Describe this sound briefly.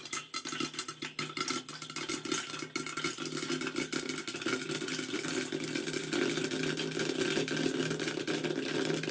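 Popcorn kernels popping in a lidded steel wok.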